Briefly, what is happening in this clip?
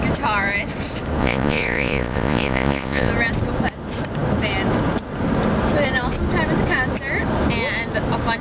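Girls' voices, talking and singing, inside a moving minivan, over steady road and engine noise from the cabin.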